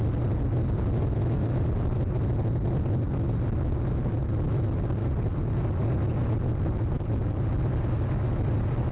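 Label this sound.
rumble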